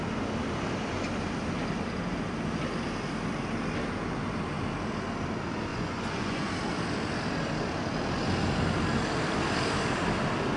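Steady outdoor road-traffic noise, swelling slightly about eight and a half seconds in, with no distinct thunderclap.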